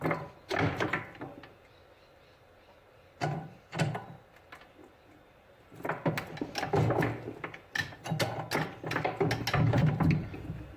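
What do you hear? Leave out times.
Jeweller's rolling mill working a small platinum bar through its square-groove rolls: irregular clunks and clicks from the mill's crank and gearing, in bursts with short pauses between passes.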